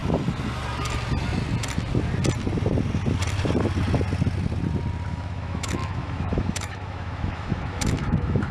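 Steady low rumble of motor vehicle engines along a road, with scattered sharp clicks at irregular intervals.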